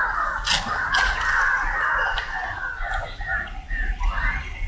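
Crows cawing: a harsh, noisy chatter at first, then a run of short repeated caws in the second half.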